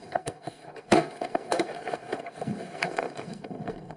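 Cutting and handling a toy's packaging fastenings inside a cardboard box: scattered sharp clicks and snips, the loudest about a second in.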